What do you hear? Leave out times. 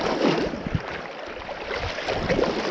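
Flowing river water rushing and splashing around a wading angler's legs and landing net, a steady wash with irregular surges.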